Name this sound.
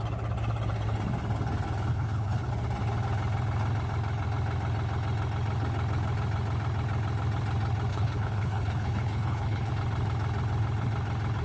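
tractor engine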